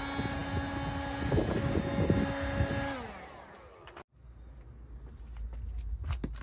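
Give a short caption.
Electric heat gun running steadily with a fan hum, aimed at the cylinder of a Laser four-stroke model aircraft engine that has no compression, to free a piston ring or valves that the owner suspects are gummed up with castor oil. It stops abruptly after a few knocks, leaving faint clicks.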